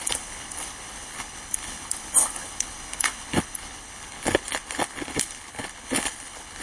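Wood coals of a campfire crackling under a grill: faint scattered ticks and two sharp pops about two seconds apart.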